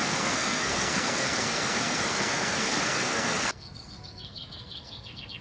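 Small forest waterfall rushing over rock: a loud, steady hiss of falling water that cuts off abruptly a little after halfway. A bird then sings a quick run of short, high notes over a quiet background.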